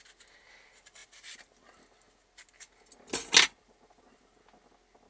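Vegetable peeler paring a raw turnip into long, thin ribbons: soft scraping strokes of the blade, with one short, loud double rasp about three and a half seconds in.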